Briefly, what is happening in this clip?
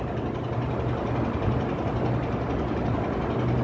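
Steady low drone of a ship's diesel engine heard from on board.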